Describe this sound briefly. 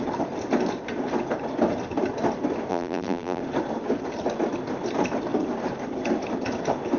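Beko WMB81445L washing machine's drum tumbling wet laundry during the heating stage of a Cotton 60°C wash: a steady churn of motor, sloshing and knocking.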